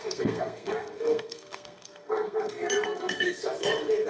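A knife and fork clinking and scraping against a ceramic plate while eating, several separate sharp clinks, with one dull knock near the start.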